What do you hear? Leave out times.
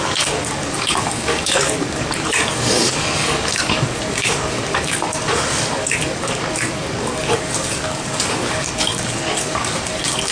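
A person eating rice and curry with the hand: wet chewing and lip smacks heard as scattered short, sharp clicks, a few of them louder, over a faint background.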